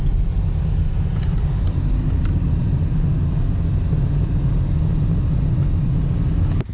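Steady low rumble of a moving car heard from inside the cabin, the engine and road noise of a Dacia at driving speed. It cuts off abruptly near the end.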